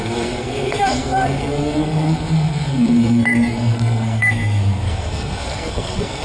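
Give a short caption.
Short, high single beeps of an RC race lap-timing system, seven of them at irregular intervals as cars cross the timing line, over a steady outdoor background.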